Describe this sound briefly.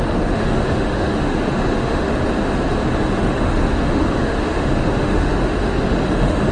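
Steady road and engine noise of a car driving at moderate speed, heard from inside the cabin as a constant low rumble of tyres and engine.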